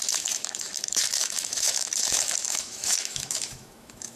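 Foil wrapper of an Upper Deck hockey card pack being torn open and crinkled in the hands: a rapid run of sharp crackles that dies away about three and a half seconds in, followed by a few faint ticks as the cards are handled.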